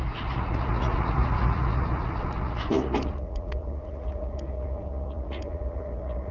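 Large diesel engine idling, a steady low rumble, with a couple of knocks about three seconds in, after which a steady hum sits over the idle.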